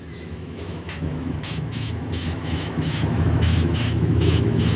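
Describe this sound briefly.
Aerosol can of Super Cleaner carburetor cleaner sprayed in many short bursts of hiss, in quick clusters of two to six, to clean a small plastic part.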